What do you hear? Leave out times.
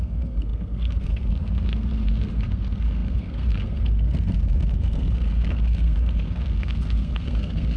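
Wind buffeting the microphone of a camera riding on a moving bicycle: a steady, loud low rumble, with faint scattered clicks from the ride.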